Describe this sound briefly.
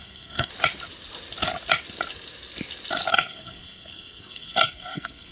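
Kitchen knife slicing bell pepper on a wooden cutting board.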